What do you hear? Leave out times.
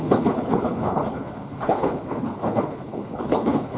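Running noise of a 211 series electric train heard from inside the passenger car: a steady rumble with repeated knocks of the wheels over rail joints.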